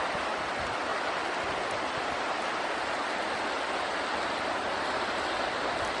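Steady rushing hiss of water, with low, uneven rumbles of wind on the microphone.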